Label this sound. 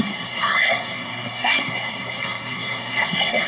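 crowd voices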